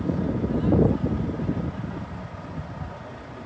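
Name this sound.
engine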